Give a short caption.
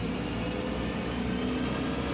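MAN Lion's Classic city bus with a MAN E2876 CNG engine and Voith DIWA automatic gearbox, heard from inside: idling with a steady tone.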